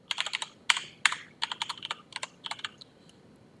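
Computer keyboard keys clicking in a quick run of keystrokes as a short word is typed. The run stops about three seconds in.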